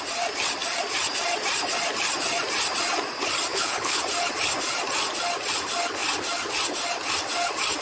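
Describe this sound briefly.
Small UV flatbed printer running a print job on wooden golf tees: the printhead carriage shuttles over the bed with a steady mechanical whir and fine rapid ticking.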